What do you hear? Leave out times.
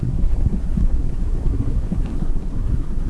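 Truck engine heard from inside the cab.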